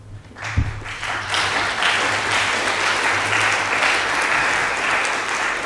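Audience in a lecture hall applauding. The clapping starts about half a second in, swells over the next second, holds steady and begins to thin out near the end. A single low thump comes just as it starts.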